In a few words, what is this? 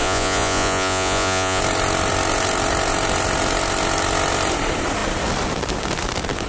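minibike engine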